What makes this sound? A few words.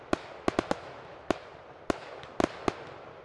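fireworks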